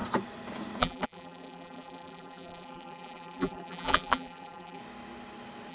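Steady electrical hum with a handful of sharp plastic clicks scattered through it, from an RC transmitter's switch and sticks being worked.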